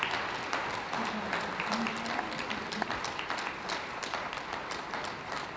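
Audience applauding.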